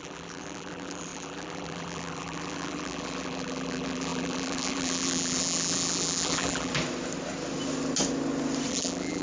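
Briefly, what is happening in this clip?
Diesel engine of a double-decker bus idling, heard from inside the bus, with scattered knocks and clicks.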